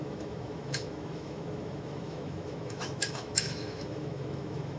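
A utensil scraping and tapping guacamole out of its tub onto a bowl of salad: a few short sharp clicks, one about a second in and a quick cluster around three and a half seconds in, over a steady low hum.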